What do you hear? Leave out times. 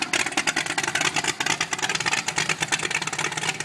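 Twin Mercury Racing 575 SCi supercharged 8.2-litre V8 sterndrive engines running steadily at low speed, exhausting through the transom.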